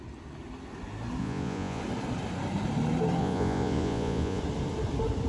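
Jeep Wrangler engine revving as it pulls away through mud and water, with the tyres churning and splashing. The engine note climbs in pitch and loudness over the first few seconds, then holds loud.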